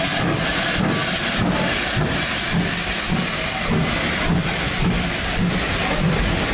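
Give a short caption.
GWR 2884 class 2-8-0 steam locomotive No. 3850 passing close with a train, its steam hissing steadily.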